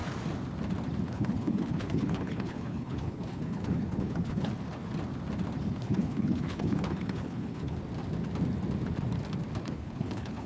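Rain pattering on a car's roof and windshield: many sharp taps of drops over a steady low rumble.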